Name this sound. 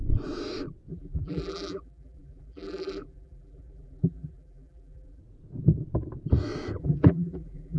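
barn owl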